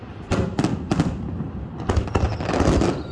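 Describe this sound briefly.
Aerial fireworks shells bursting in quick, irregular volleys of loud booms and bangs, with crackle between them.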